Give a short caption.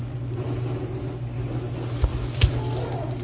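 Washing soda powder poured from a cardboard box into a plastic measuring cup, a soft pouring hiss over a steady low hum.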